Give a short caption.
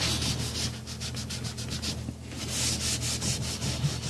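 Cloth rag rubbing black latex paint into the wooden lid of a box, a long run of faint, quick back-and-forth wiping strokes.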